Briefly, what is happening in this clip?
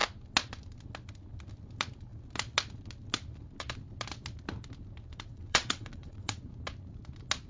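Wood fire crackling in a fireplace.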